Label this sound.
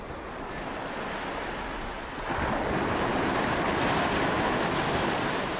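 surf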